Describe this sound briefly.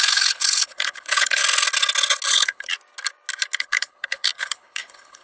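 Hand-tool work on a workpiece.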